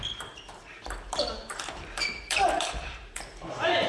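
Table tennis rally: the ball clicks sharply off the rackets and the table in quick succession, a few hits each second.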